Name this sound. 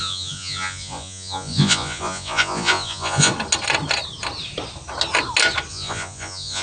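chicken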